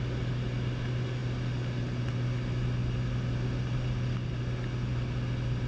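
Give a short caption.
Single-engine light aircraft's propeller engine running steadily in level flight, heard inside the cabin as a loud, even low hum with rushing air noise over it.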